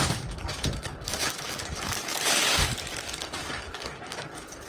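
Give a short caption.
Clear plastic garment packaging crinkling and velvet fabric rustling as a suit is handled and unfolded by hand, in a run of irregular short crackles.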